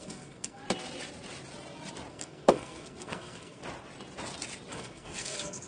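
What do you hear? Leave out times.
Dry red dirt lumps crumbled by hand: gritty crunching and the sifting of powder falling through the fingers, with three sharp snaps as clumps break.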